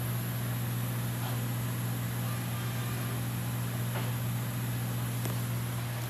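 Hypertherm Powermax45 XP plasma cutter powered on and idling: a steady low electrical hum with a faint high hiss. The hum weakens slightly near the end.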